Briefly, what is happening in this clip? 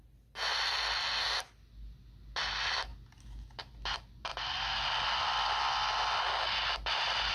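FRS walkie-talkie speaker hissing with static as the squelch opens on an incoming signal. There are a few short bursts first.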